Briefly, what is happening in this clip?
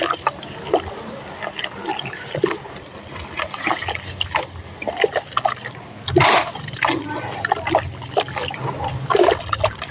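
Hands squishing and kneading wet mud and sand in a plastic basin of muddy water.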